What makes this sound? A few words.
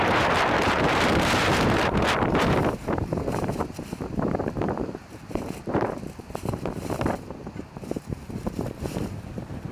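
wind noise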